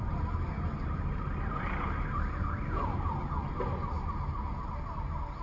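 A siren with fast, repeated rising and falling sweeps over a loud, steady low rumble of a vehicle on the move. It starts abruptly.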